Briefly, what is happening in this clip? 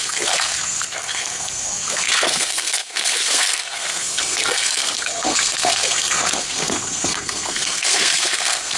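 A steady high insect chorus.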